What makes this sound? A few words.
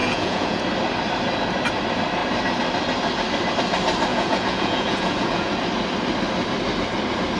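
freight train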